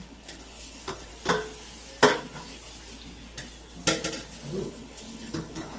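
Dishes and cutlery clinking and knocking while being washed at a kitchen sink: several sharp clinks, the loudest a little over two seconds in.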